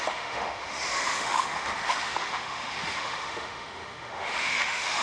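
Ice hockey skates scraping and gliding on rink ice as a steady hiss, with a few sharp clacks of sticks or puck. The sound dips slightly about four seconds in, then picks up as play comes toward the net.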